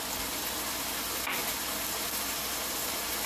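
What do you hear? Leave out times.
Ground taco meat sizzling steadily in a skillet on the stove, with a few sharp knife chops on a wooden cutting board as tomatoes are diced.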